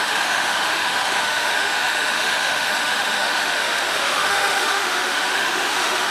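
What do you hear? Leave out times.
Sreedhar No. 8 huller rice mill, driven by an electric motor, running steadily while husking paddy: a continuous, even mechanical noise with a steady whine in it.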